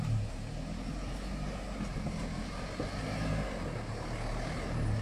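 Jeep Wrangler Rubicon's engine pulling the 4x4 out of a stream bed at low revs, the note rising and falling, over the steady rush of the stream's water.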